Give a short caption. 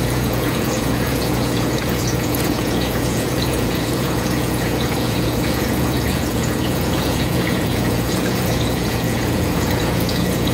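Crown 52-inch ceiling fan running at speed: a steady low motor hum under the soft rush of the spinning blades, with faint scattered ticks.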